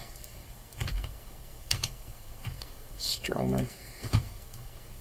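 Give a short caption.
Typing on a computer keyboard: irregular, spaced key clicks.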